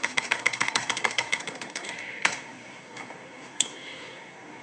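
Clicking at a computer: a rapid, even run of small plastic clicks, about ten a second for two and a half seconds, then two single sharper clicks about two and three and a half seconds in.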